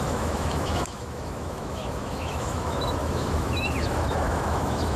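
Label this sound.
bird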